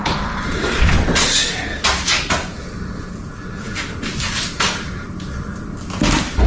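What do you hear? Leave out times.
A door or cabinet door being opened and shut, with scattered knocks and handling clatter.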